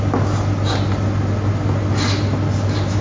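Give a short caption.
Chalk drawing on a chalkboard: faint scratching with a couple of short taps, over a steady low hum.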